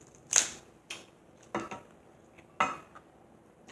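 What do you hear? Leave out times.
Cooked Dungeness crab shell being cracked and snapped apart by hand: about five short, sharp cracks.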